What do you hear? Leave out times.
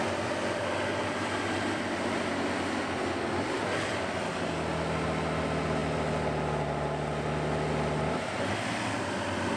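Trial race truck's diesel engine working hard under load as the truck crawls over rough, steep ground, pouring black smoke.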